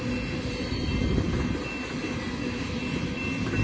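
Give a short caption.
Tank cars of a freight train rolling past: a steady low rumble of steel wheels on the rails that swells and dips as the cars go by, with a faint thin steady tone above it.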